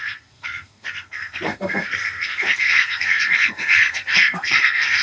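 A flock of domestic ducks quacking: separate short quacks a few times a second at first, then about one and a half seconds in many ducks quacking at once in a louder, continuous chatter.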